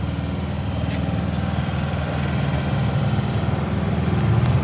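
An engine idling, a steady low hum that grows a little louder near the end.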